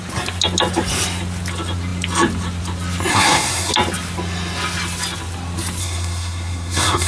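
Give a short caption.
Brake caliper piston wind-back tool being turned by hand, winding the piston back into a Citroen C8 rear brake caliper: irregular scraping and ratchety clicks.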